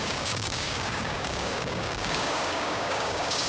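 Skateboard wheels rolling over skatepark ramps: a loud, steady rolling noise with a few knocks.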